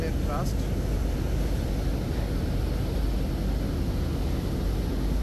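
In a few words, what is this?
boat wake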